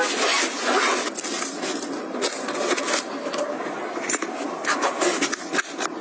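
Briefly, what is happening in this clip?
Close-miked handling of packing items: a plastic bag crinkling and rustling, with many small clicks and taps.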